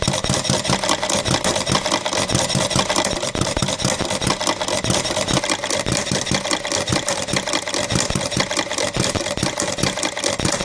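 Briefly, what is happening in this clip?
Scale model Little York hit-and-miss gas engine, built from the Schaefer casting kit, running: a fast, steady clatter of small mechanical clicks, with louder knocks at irregular intervals.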